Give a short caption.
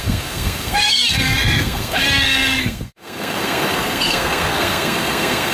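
Otters calling: three high-pitched, wavering squeals.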